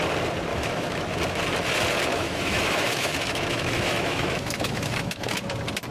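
Heavy wind-driven rain on a moving car, heard from inside over the road noise. From about four and a half seconds in, a rapid rattle of sharp hits sets in: hailstones striking the car's roof and glass.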